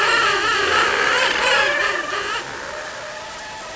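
King penguin colony calling: many overlapping calls that waver up and down in pitch, growing quieter about two and a half seconds in.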